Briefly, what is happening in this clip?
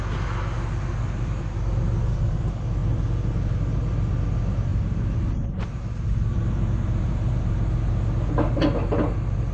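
John Deere excavator's diesel engine idling steadily.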